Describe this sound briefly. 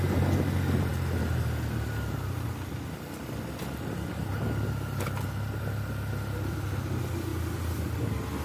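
Mitsubishi Canter light truck's diesel engine pulling hard in a low gear up a steep incline, its note rising and falling as the driver works the throttle.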